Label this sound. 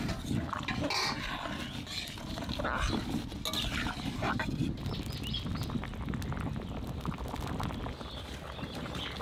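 pot stirring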